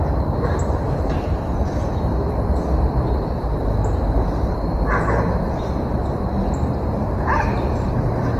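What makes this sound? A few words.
dog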